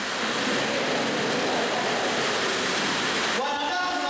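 A steady, even rushing noise with no clear pattern, as loud as the speech around it. A man's voice comes back near the end.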